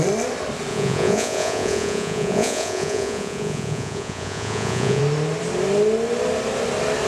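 BMW M3 E92's 4.0-litre V8 revved at standstill through an Akrapovič Evolution titanium exhaust with a Capristo valved rear section. Several quick blips with a couple of sharp cracks come first, then one longer rev climbs over about three seconds and falls back near the end.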